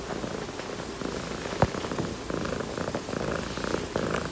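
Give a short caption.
Siamese cat purring steadily while its head is rubbed.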